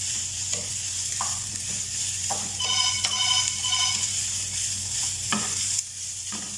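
Chicken and vegetables stir-frying in a frying pan: a steady sizzle, with a wooden spatula scraping and knocking against the pan every second or so.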